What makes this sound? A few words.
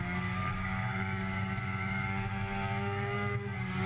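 motorcycle engine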